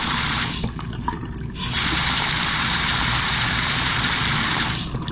Sound effects > Objects / House appliances
Running Water
Water, Running, Liquid